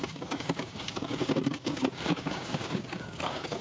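Wooden beehive frames with Hoffmann side bars being pried and shifted with a hive tool: an irregular rapid run of small cracks, clicks and wooden knocks as the propolis gluing the side bars breaks loose.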